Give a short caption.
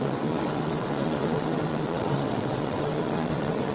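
Steady, low, engine-like hum with an even drone and no change in speed, with a few faint, short high chirps over it.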